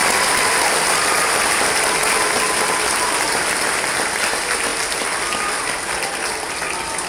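A large audience applauding, the clapping slowly dying down toward the end.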